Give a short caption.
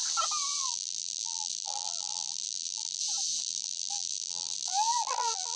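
A toddler whimpering and fussing in a few short, wavering cries.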